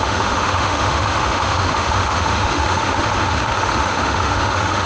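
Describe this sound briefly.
International DT466 inline-six diesel engine of a CXT pickup running steadily, with a low pulsing rumble.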